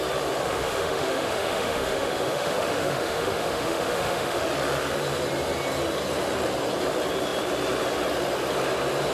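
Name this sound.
motorcycle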